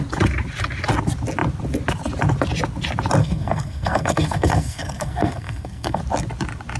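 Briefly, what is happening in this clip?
Screwdriver turning and scraping in a car door trim panel screw, with irregular metal-on-plastic clicks, taps and scrapes and a few sharper single clicks.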